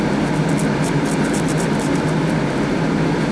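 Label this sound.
room hum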